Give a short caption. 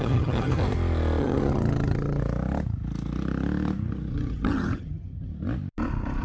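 Motocross bike engine running and being revved, its pitch rising and falling.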